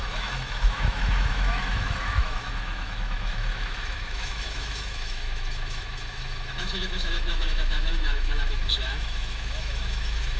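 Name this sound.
vehicle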